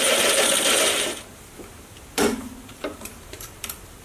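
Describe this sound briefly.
Sieg X2.7L milling machine running with a twist drill cutting holes in 4140 chromoly steel, a steady whirring whose tone changes abruptly a few times.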